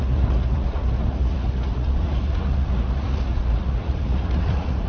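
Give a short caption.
Steady wind rumble buffeting the microphone of a camera on a moving bicycle.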